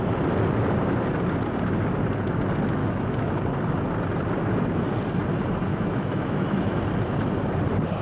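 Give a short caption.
Battle soundtrack of tanks on the move: a dense, steady rumble of engines and tracks, with two louder blasts late on.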